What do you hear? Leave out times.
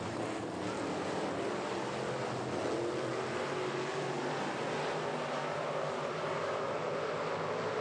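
Limited Sportsman dirt-track race cars running laps together, the engines revving up and falling off in pitch over and over as they go through the turns and down the straights.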